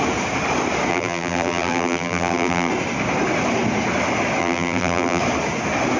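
Train of passenger coaches running past close by: a loud, steady rumble of steel wheels on the rails.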